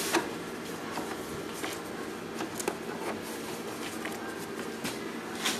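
Office photocopier humming steadily, with light clicks and paper rustling as a stack of A4 sheets is handled and set into its document feeder; the loudest rustle comes near the end.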